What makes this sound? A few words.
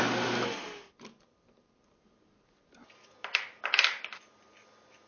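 drill press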